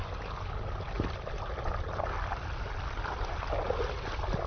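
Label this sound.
running water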